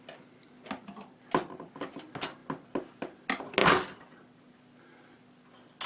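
Steel body-grip trap clinking and knocking against a wire dipping stick and the side of a plastic tub as it is flipped over in trap dip. A run of light clanks, the loudest about four seconds in, and a short cluster of clanks near the end.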